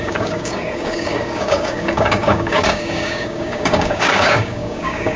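Hands patting, pressing and smoothing raw ground-turkey meatloaf mix in a glass baking dish, with small clicks and rubs of fingers and the dish against the glass, and one louder brief scrape about four and a half seconds in. A steady low hum runs underneath.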